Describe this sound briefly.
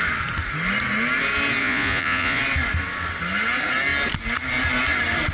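Race snowmobile engine revving up and falling back over and over as the throttle is worked through the bumps and corners of a snowcross track, with a steady rush of wind and track noise on the helmet camera's microphone. The sound drops out briefly a few times.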